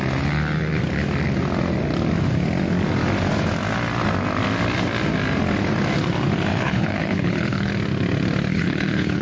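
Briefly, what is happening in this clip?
Sport quad ATV engines revving up and down as racers ride past on a dirt trail.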